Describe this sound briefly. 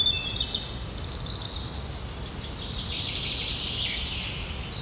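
Several songbirds singing at once, with many overlapping chirping and warbling phrases that swell and fade, over a faint low rumble.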